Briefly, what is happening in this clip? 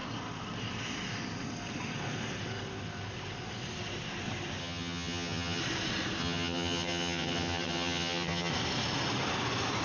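Ohmi Railway 100-series electric train (set 103F) approaching.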